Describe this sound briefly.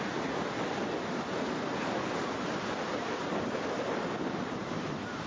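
Ocean surf washing onto the beach, a steady rushing noise, with wind buffeting the microphone.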